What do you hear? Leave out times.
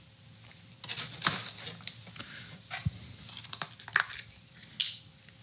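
Plastic bag crinkling and rustling as a raw steak is slid out of it into an aluminium foil tray, with irregular light clicks and taps from the tray being handled.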